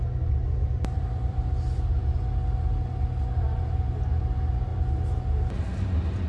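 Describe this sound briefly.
Running noise inside a 285-series Sunrise Express sleeper train in motion: a steady low rumble of wheels on rails with a faint steady whine.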